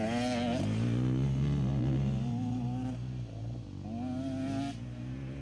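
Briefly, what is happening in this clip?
KTM enduro dirt bike engine revving up and dropping off again and again as the rider accelerates and brakes through tight turns.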